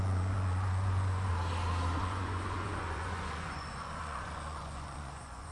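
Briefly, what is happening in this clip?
A motor vehicle passing.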